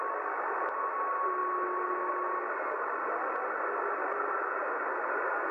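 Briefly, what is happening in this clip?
Static hiss from a Yaesu FT-450 transceiver receiving CB channel 27 in upper sideband.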